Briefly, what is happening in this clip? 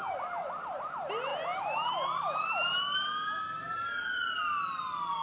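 Fire engine siren switching back and forth between a fast yelp and a slow rising-and-falling wail.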